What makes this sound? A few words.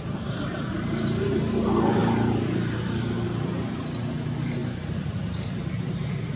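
bird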